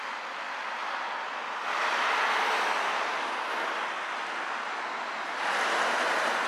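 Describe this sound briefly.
City street traffic: a steady rushing noise of passing vehicles that swells several times as they go by.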